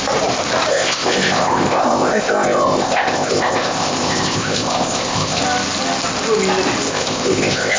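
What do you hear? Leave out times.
Okonomiyaki of cabbage and batter frying on a hot steel teppan griddle: a steady sizzle, with indistinct voices in the background.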